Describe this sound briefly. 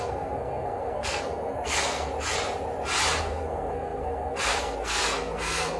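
Remote-control toy excavator's small electric motors and gearboxes whining steadily as it drives on its tracks, with frequent sharp clicks.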